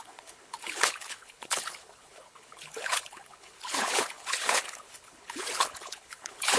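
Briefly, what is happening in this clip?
Small lake waves lapping against rocks.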